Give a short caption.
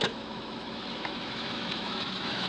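Jet ski engine running steadily at one droning pitch, with water rushing and splashing around the hull and a few sharp clicks.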